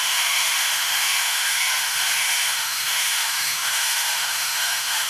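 High-speed rotary tool with a long bit grinding steadily inside a runner of a Ford GT40 cast-aluminium lower intake, porting it. It makes a continuous high-pitched whine under a hum from the motor.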